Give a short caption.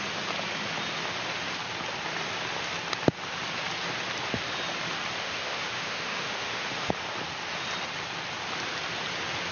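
Steady rain falling, an even hiss with no break, with a handful of sharp clicks scattered through it.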